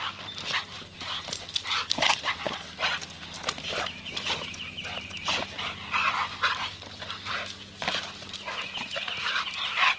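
Two bulldogs barking and whining in short bursts while they leap at a hanging ball, with quick knocks and scuffles throughout.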